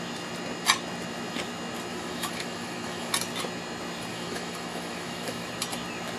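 Steady low hum with a few short, sharp clicks scattered through it, the loudest about half a second in.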